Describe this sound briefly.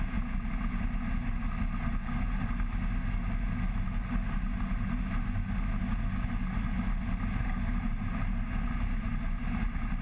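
Flex-wing microlight trike in cruising flight: its engine and pusher propeller running steadily, mixed with wind rushing over the wing-mounted camera.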